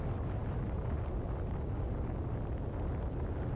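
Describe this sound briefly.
Steady low rumble of a car on the move: road and wind noise, even throughout, with no engine note standing out.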